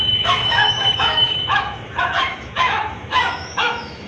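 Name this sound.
dog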